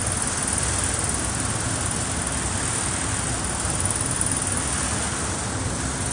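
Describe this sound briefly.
Steady drone and rush of the Island Sky car ferry under way: engines running and the wake churning astern, with a constant high-pitched hiss over it.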